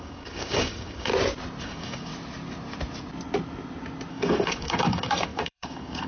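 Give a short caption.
Scattered light clicks and taps from hands handling small skincare items, in small clusters.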